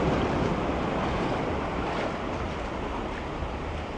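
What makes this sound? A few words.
waves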